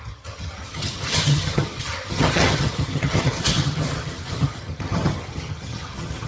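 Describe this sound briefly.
Dogs scrambling and jumping about on a wooden floor: many quick clicks and thumps of paws and claws.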